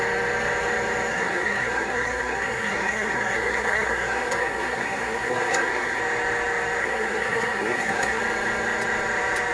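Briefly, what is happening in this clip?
The F550 rollback carrier's hydraulic system, its PTO-driven pump and winch, whines steadily as the loaded F250 is shifted into position on the bed.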